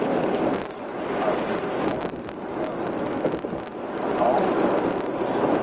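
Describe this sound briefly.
Road and tyre noise of a vehicle cruising at highway speed, heard from inside the cabin.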